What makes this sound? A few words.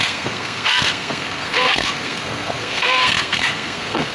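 voice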